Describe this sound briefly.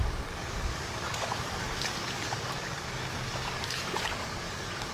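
A hooked largemouth bass splashing at the water's surface as it is reeled in to the bank.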